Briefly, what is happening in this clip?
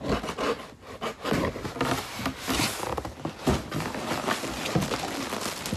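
Cardboard shipping box being handled and opened: flaps scraping and knocking, with plastic packaging crinkling as an item is pulled out. Irregular scrapes and knocks.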